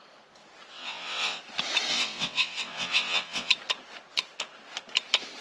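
Handheld hydraulic crimping tool being pumped to crimp a lug onto a battery cable: a quick run of sharp, ringing clicks, about four or five a second, starting about one and a half seconds in, after some handling rustle.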